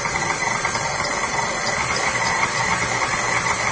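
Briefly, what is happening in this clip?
KitchenAid Classic tilt-head stand mixer running steadily as it kneads bread dough in its steel bowl, a constant motor whine with the dough working against the bowl.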